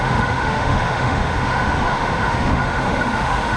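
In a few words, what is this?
wind noise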